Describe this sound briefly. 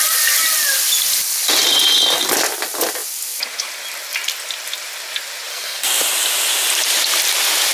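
Battered bitter gourd pakodas deep-frying in hot oil: a steady sizzling hiss.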